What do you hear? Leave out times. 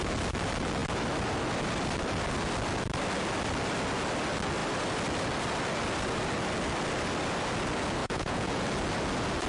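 Steady, loud rushing noise with no clear pitch.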